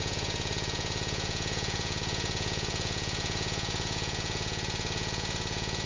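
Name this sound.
engine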